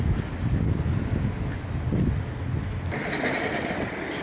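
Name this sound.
traffic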